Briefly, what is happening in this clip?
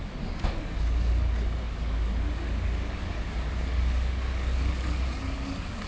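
A city bus engine idling with a low, steady rumble while a small car drives past.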